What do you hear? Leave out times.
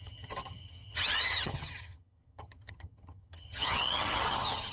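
Cordless drill driving wood screws into a timber post: several separate runs of the motor whining up to speed and labouring under load.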